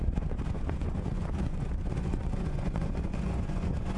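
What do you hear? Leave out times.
Motorcycle engine running steadily while under way, its pitch shifting up and down with speed, over a constant low rush of wind noise.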